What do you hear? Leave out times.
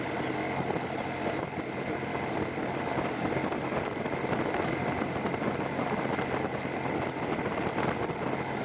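Mercury Black Max 175 hp V6 two-stroke outboard driving the boat under way, with water rushing along the hull.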